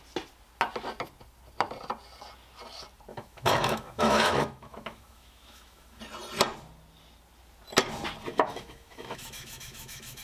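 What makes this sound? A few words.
hand sanding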